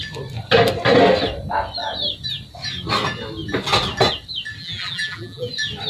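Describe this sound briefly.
Chickens: a steady stream of high, quick peeping chirps from chicks.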